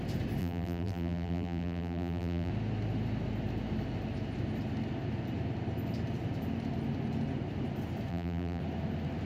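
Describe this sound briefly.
City bus running, heard from inside the passenger cabin.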